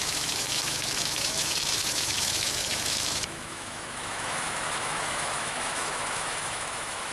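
Rain falling, a dense crackling hiss of drops. About three seconds in it cuts off abruptly to a softer, duller rushing.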